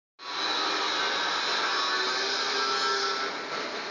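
Elscint Model 100 vibratory bowl feeder running: a steady, dense metallic rattle of small steel pins vibrating along the machined stainless steel bowl's track. It starts abruptly about half a second in.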